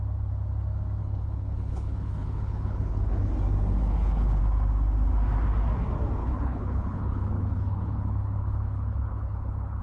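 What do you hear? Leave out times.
A road vehicle passing by.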